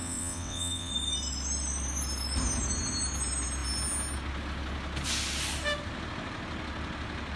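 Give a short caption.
A Peterbilt garbage truck with an Amrep automated side loader runs steadily.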